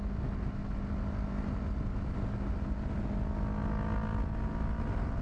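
Kawasaki Ninja 650's parallel-twin engine running at a steady highway cruise, under heavy wind rush on the rider's microphone. A faint higher whine comes and goes around four seconds in.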